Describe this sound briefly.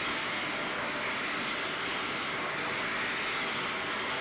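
Gas blowtorch flame burning with a steady loud hiss, heating the water pot of a Hero's steam engine.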